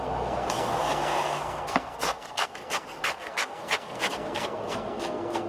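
Crushed ice poured from a plastic bucket, sliding with a steady rush. Then a wooden pole is jabbed down into the ice in an ice cream tub, a run of sharp knocks about four a second for a couple of seconds, tapering into fainter jabs.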